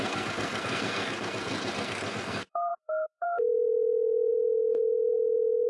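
A tractor engine running with a rapid, even chug that cuts off about two and a half seconds in. Then come three short two-tone telephone keypad beeps and a steady telephone dial tone.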